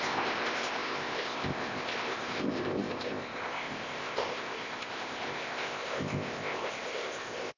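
Tornado passing close by: a dense, steady rush of wind and rain that cuts off suddenly near the end.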